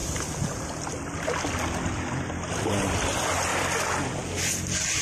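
Small waves washing up and draining back over a sandy shore, a shallow swash, with a faint steady low hum underneath. A louder rush of water comes near the end.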